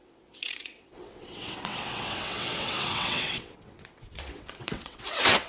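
Plastic shrink-wrap being slit and torn off a smartphone box: a short scrape, then a long hissing tear of about two seconds, then scattered crackles and a loud crinkle of the film near the end.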